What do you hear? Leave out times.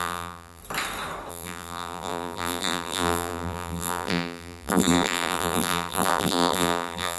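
A ping pong ball bouncing, rolling and clattering around an empty bathtub as a kitten bats it with its paws: a run of quick light taps and clicks.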